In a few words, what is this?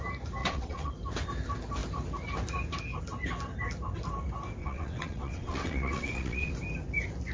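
chicken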